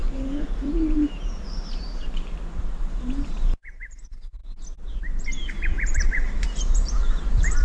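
Small birds chirping, many short quick calls over a faint low hum. The sound drops out for about a second just before the middle, then the chirping comes back busier.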